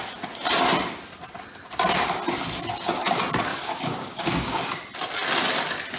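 A cardboard box being opened by hand: a knife slitting the packing tape, the cardboard flaps scraping open, and the plastic wrapping around the wheel spacers inside rustling as they are handled.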